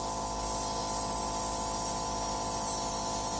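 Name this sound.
nebulizer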